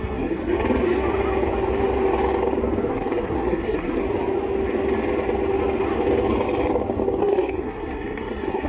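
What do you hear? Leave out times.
A car's engine held at high revs through a burnout.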